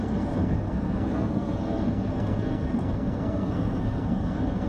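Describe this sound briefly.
Steady running noise of a car driving, engine and tyres together, with no changes in level.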